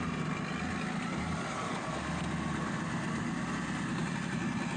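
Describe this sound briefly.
Engine of a modified off-road 4x4 running steadily at idle close by.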